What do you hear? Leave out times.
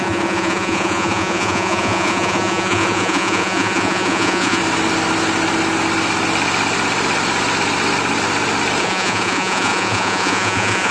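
A Mahkota KD 100 rice mill, belt-driven by an S1100 single-cylinder diesel engine, running steadily while it mills paddy. A steady hum sits over the grinding noise.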